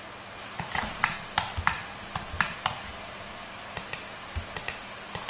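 Computer keyboard keys and mouse buttons clicking: a run of irregular, sharp clicks in small clusters, starting about a second in, as shortcut keys are pressed and parts are selected.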